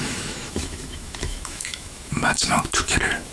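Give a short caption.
Close-miked chewing and biting of fried rice cakes.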